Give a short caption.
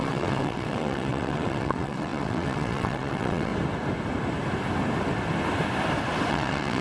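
Surf breaking on a beach with wind buffeting the microphone, a steady rushing noise with a few light clicks.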